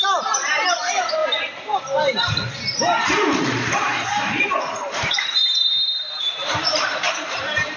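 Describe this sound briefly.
A basketball being dribbled and bounced during live play, with players and spectators calling out, echoing in a large covered court.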